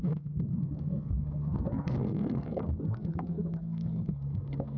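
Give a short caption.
Muffled underwater rumble with gurgling bubbles and scattered small clicks, picked up by a phone in a waterproof pouch held under the surface of a swimming pool.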